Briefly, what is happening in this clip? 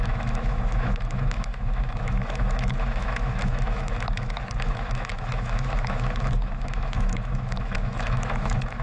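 Car driving on a wet street in rain: a steady low rumble of engine and tyres on wet road, with a dense run of sharp little ticks from raindrops striking close to the microphone.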